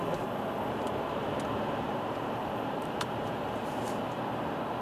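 Cabin noise of an Alfa Romeo 159 with the 1.9 JTDM four-cylinder turbodiesel, cruising at steady speed: an even engine and tyre hum, with a few faint clicks.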